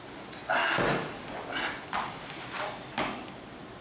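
A person lying back onto a bed of nails: a few short thumps with clothing rustle, the loudest about half a second in.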